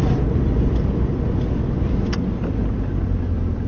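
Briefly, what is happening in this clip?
Inside the cabin of a 1968 Chevelle Nomad station wagon on the move.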